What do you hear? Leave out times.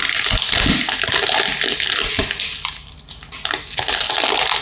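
Clear plastic film wrap being peeled and crumpled off a cardboard perfume box: dense crinkling and crackling.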